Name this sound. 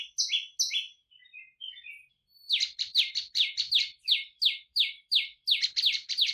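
prinia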